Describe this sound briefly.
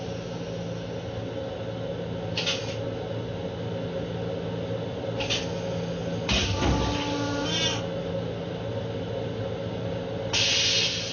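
Flush cycle of an LIRR M7 railcar toilet: a rush of hiss fading away, a few clicks.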